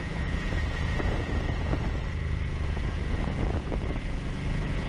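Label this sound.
motorcycle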